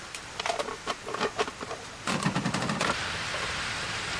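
A scatter of sharp clicks and taps, with a loud, dense run of them a little over two seconds in lasting under a second. Then a steady seaside hiss of surf sets in.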